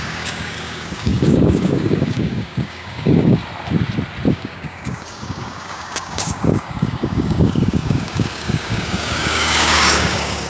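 Wind gusting on the phone microphone in irregular low rumbles, then a vehicle passing on the highway close by, swelling to a rush and fading away about nine and a half seconds in.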